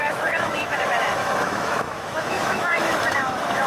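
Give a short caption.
Several touring motorcycles riding slowly past, their engines running at low speed under a steady mix of crowd voices.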